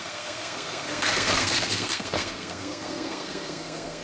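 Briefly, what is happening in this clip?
LEGO train motors running steadily, with the plastic wheels rattling along plastic track.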